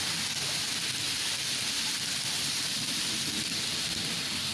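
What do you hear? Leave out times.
N-scale model trains running on the track: a steady hiss of metal wheels rolling on the rails, with a faint motor hum.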